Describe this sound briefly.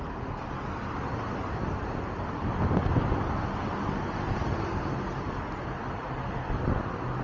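Steady road traffic on a multi-lane road, with cars and a box truck passing one after another.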